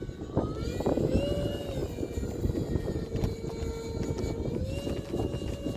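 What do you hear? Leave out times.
Radio-controlled delta-wing model airplane's motor and propeller running with a steady whine.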